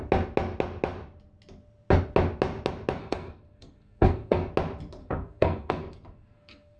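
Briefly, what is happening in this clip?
Hammer blows on a steel drift punch, driving at a press-fit main bearing in an aluminium scooter crankcase half.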